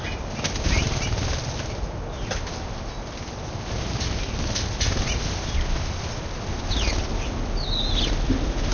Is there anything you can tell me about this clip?
Slightly abstract ambience of birds flying, wings flapping.